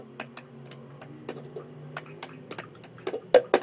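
Irregular light taps and knocks on a hard surface, with two loud sharp knocks close together near the end.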